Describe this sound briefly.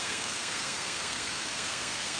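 Steady rush of stream water pouring over a concrete weir, heard as an even hiss.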